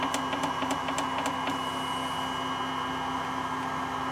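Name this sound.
handling small parts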